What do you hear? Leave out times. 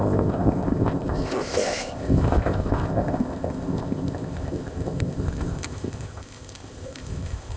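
Underwater ambience picked up by a camera in its housing.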